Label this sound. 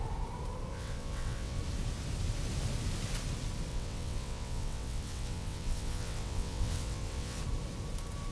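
siren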